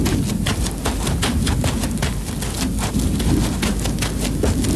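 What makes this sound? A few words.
footsteps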